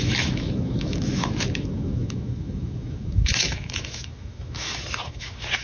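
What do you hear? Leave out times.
Thick paper-and-tag pages of a handmade junk journal being turned and handled. The paper and attached ribbons and fabric scraps crinkle and rustle in about five separate bursts.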